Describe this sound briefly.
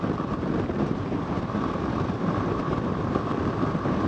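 Yamaha Fazer 250's single-cylinder engine running steadily at highway cruising speed, under a constant rush of wind and road noise.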